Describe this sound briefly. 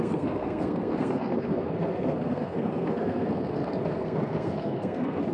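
Airliner jet engines running, a steady rush with a faint high whine, heard inside the passenger cabin as the plane rolls along the ground.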